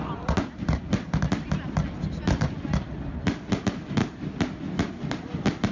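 Fireworks bursting overhead: a rapid, irregular string of sharp bangs, about four a second, that stops at the end.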